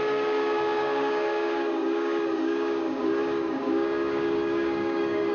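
Steam whistle blowing a long, loud chord of several steady tones at once; its pitch sags briefly four times near the middle before settling again.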